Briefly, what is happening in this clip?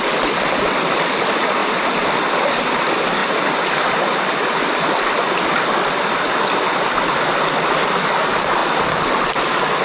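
Small rocky stream running steadily, an even wash of flowing water.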